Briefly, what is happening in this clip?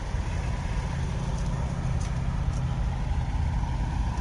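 Semi truck's diesel engine idling steadily, a low constant running sound with no change in speed.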